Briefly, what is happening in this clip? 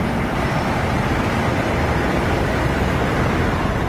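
Farm tractors' diesel engines running as the tractors drive past one after another, including a John Deere and a Ford 7840. The engine sound is loud and steady.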